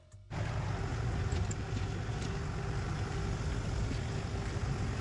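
Steady rumble of wind buffeting the microphone and road noise from a moving vehicle, cutting in abruptly about half a second in.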